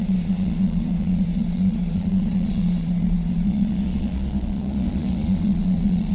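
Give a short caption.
Spray booth fans running with a steady loud hum, while a gravity-fed HVLP spray gun hisses as it lays a dry effects coat of metallic basecoat.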